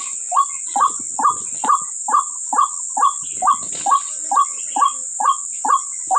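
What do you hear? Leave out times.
White-breasted waterhen calling.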